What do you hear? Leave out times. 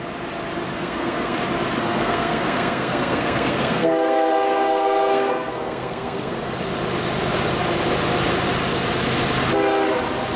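Canadian Pacific GE ES44AC locomotives sound their air horn for a grade crossing.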